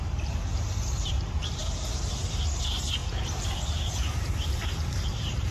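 A string of short, high chirping animal calls, scattered through most of the stretch, over a steady low rumble.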